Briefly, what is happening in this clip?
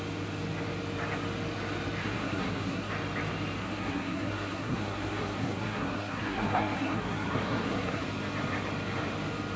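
Freight train locomotive running with a steady engine drone.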